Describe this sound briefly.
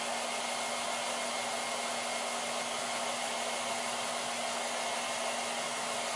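Handheld hair dryer running steadily, a rushing air noise with a steady low hum and a faint high whine.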